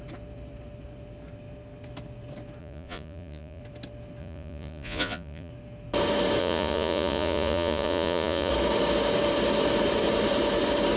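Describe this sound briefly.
A few small metal clicks as lines are handled on the injector.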